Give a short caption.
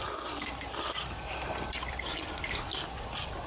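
Contestants slurping pho noodles and broth.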